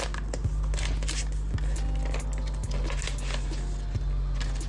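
Paper and cardboard packaging rustling, with scattered small clicks and taps, as a smartphone is slid out of its paper sleeve and inner box.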